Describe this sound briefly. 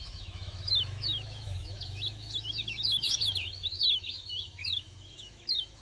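Kecial kuning, a yellow white-eye, singing fast, short runs of high chirps, in dense bursts with brief pauses between them.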